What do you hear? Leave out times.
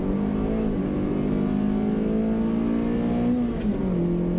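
Peugeot 106 Rallye's 1.3-litre 8-valve four-cylinder engine with an aftermarket exhaust, heard from inside the cabin under racing load.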